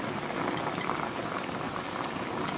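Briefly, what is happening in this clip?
Water with daikon radish and zucchini simmering in a pan: a steady bubbling. Pieces of raw hairtail are being laid into the liquid.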